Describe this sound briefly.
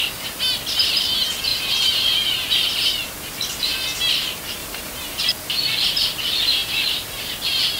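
Zebra finches in an aviary flock calling and singing: dense, high, rapid chirps in bouts, with a few short gaps.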